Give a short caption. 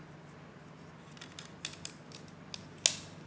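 Plastic LEGO plates clicking as they are pressed onto studs by hand.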